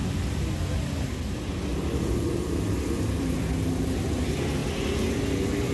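Dirt late model race car engines running, a loud continuous drone with no break.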